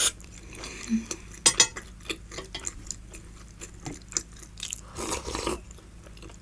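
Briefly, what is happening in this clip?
Close-miked chewing with wet mouth sounds.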